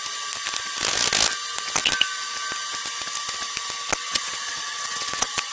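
Sparse metal clicks and knocks of hand tools on a motorcycle's foot-peg mount as it is being unbolted, with a short scraping rustle about a second in.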